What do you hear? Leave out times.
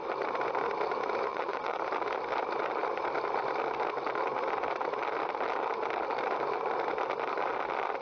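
Steady running noise of a vehicle in motion, with a mid-pitched hum.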